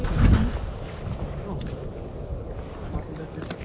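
A brief low rumbling thump on the microphone about half a second in, then low steady background noise with a few faint clicks as items are handled.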